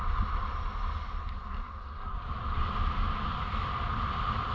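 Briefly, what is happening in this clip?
Skis sliding and scraping over packed snow, a hiss that swells and eases with the turns, under a steady low rumble of wind buffeting the microphone at skiing speed.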